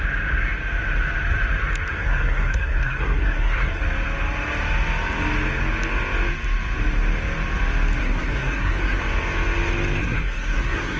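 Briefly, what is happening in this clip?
2016 Dodge Viper ACR at track speed, heard from a camera low on its front splitter: heavy wind and road rumble on the microphone, with its 8.4-litre V10 repeatedly rising in pitch as it pulls through the gears.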